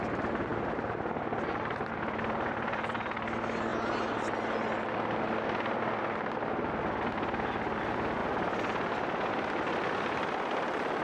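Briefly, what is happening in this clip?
Sikorsky VH-3D Sea King helicopter (Marine One) running its rotor and twin turbines as it descends to land, a loud steady beating rush.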